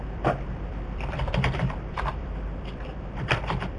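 Computer keyboard being typed on: irregular short key clicks, some in quick runs, over a low steady hum.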